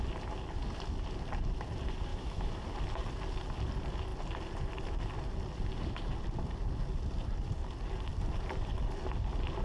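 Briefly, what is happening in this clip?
Wind rushing over the microphone of a camera on a mountain bike riding fast along a dirt trail, mixed with the rumble of tyres on dirt. Scattered knocks and rattles come as the bike goes over bumps.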